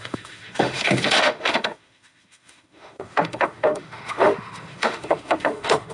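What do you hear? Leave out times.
Long wooden boards being handled on a wooden tabletop: a string of sharp wood-on-wood knocks as they are set down and shifted, with short scrapes as they slide against each other.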